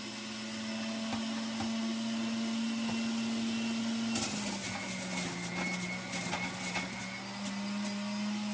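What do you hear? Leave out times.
Breville centrifugal juicer's motor running with a loud, steady hum. Its pitch dips several times as produce is pressed down the feed chute and the motor slows under the load.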